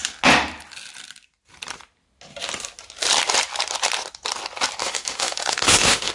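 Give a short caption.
Thin plastic zip bags crinkling and rustling in bursts as they are handled, opened and emptied. Beads and rhinestones spill onto slime in a glass bowl, with a few sharp clicks.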